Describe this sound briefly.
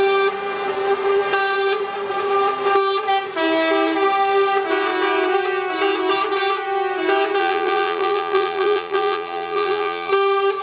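Truck air horns sounding together in a long, steady chord.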